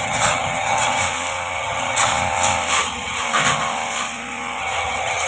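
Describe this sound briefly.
Backpack brush cutter engine running, its pitch wavering up and down as it is worked, with the long Tanika blade swishing through light grass and brush in repeated sweeps.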